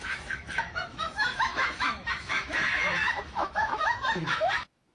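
People laughing in rapid short bursts, cut off abruptly near the end.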